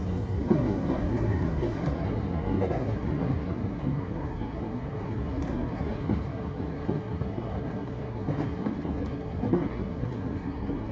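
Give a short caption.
Hankyu Kobe Line limited express running at speed, heard from the driver's cab: a steady rumble of wheels on rail with repeated rail-joint clacks.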